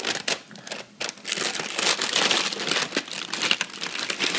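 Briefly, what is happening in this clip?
A baby's hands grabbing and pawing at a clear plastic bag of tortilla chips.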